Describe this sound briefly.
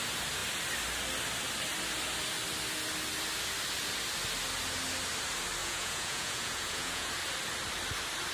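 River water rushing through rapids over boulders.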